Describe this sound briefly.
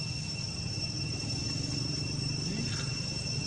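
Cicadas droning steadily at one shrill high pitch, with a faint higher tone above it and a slight regular pulse.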